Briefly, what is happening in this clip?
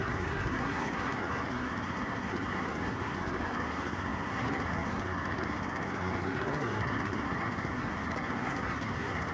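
An engine running steadily close by: a continuous low hum with a rough, rattly edge.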